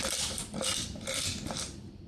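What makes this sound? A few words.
cat toy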